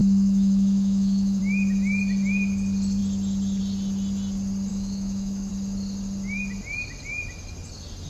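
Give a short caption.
Soft ambient background track.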